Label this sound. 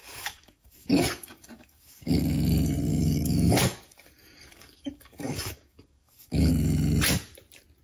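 dog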